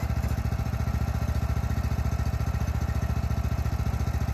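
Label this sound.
engine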